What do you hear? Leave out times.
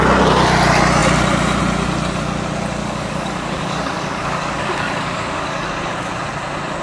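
A motor vehicle passing by.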